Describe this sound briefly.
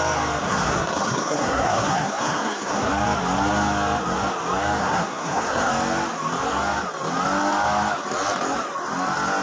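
Mitsubishi brush cutter with a nylon trimmer-line head, its small petrol engine revving up and down over and over as the throttle is worked.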